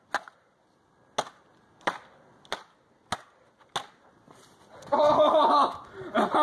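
A run of six sharp smacks, evenly spaced about two-thirds of a second apart, as something is struck over and over. A voice breaks in loudly about four and a half seconds in.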